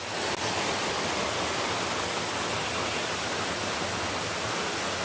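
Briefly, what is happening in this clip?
Waterfall rushing.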